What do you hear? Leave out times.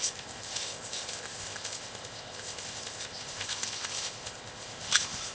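Plastic courier pouch and bubble wrap being cut open with scissors and handled: irregular crinkling and rustling with many scattered sharp crackles.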